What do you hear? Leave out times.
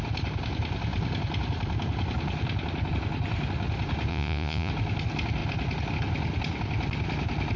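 Horizontal single-cylinder diesel engines of two-wheel hand tractors running with their exhaust pipes removed, a rapid, steady chugging.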